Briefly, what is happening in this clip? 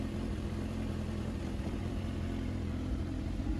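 Suzuki GSX-R1000's inline-four engine idling steadily while its throttle bodies are vacuum-synchronised.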